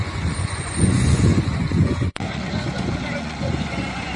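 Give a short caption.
Roadside vehicle noise.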